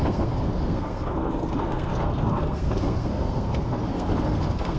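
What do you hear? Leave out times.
Wind rushing over the microphone while a Foes Mutz fat bike rolls over dirt and slickrock, its tyres and drivetrain rumbling underneath.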